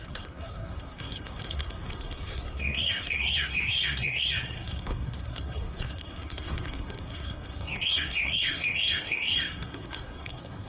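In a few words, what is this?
songbird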